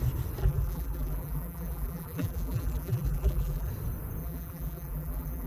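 Crickets chirping in a steady high-pitched night chorus, with a few soft knocks from a knife slicing steak on a wooden cutting board.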